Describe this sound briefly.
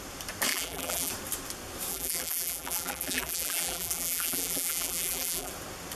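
Plastic wrapping being picked at and peeled off a cardboard phone box, with the box handled.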